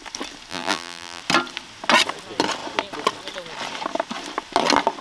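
Kitchen utensil knocking and scraping against a pan, a string of separate sharp clicks and clanks, with faint sizzling between them.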